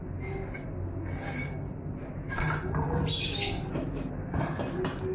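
Kitchen handling noise from stainless steel bowls: one sharp clank about halfway through as a large steel mixing bowl is set down, then a brief scrape and a few light clinks.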